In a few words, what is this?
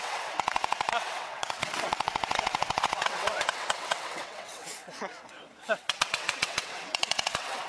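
machine gun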